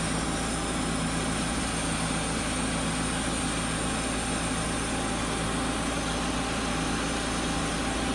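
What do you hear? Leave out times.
Wood-Mizer LT28 portable bandsaw mill running, its engine under steady load as the band blade cuts through a wide white pine log.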